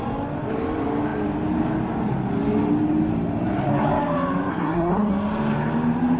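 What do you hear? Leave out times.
Drift car engine revving hard.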